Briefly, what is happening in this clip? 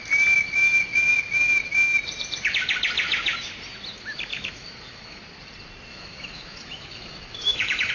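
Birdsong.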